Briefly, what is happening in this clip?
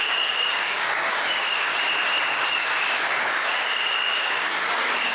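Audience applauding steadily after a tango performance, with repeated high whistles over the clapping.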